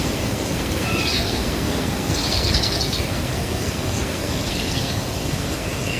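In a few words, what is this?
birds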